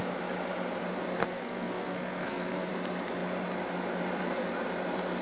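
Two sharp smacks of a volleyball being hit, about a second apart, over a steady hiss and low hum.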